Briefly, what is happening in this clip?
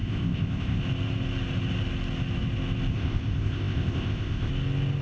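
Race car engine at speed on a track lap, its pitch climbing and falling again and again as it accelerates and slows, over steady wind and road noise at the bonnet-mounted camera.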